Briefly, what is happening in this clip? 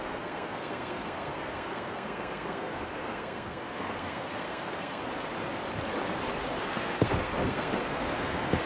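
Steady rush of white water on a small river: water spilling over a low weir and breaking in rapids around the bow of a kayak.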